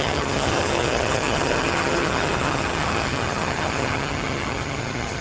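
Surf breaking on a lava-rock shore, a steady rushing noise.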